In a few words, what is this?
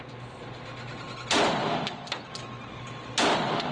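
pistol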